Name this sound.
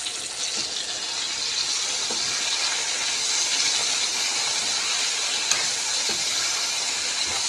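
frying food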